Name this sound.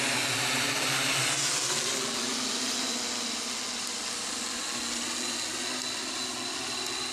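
drone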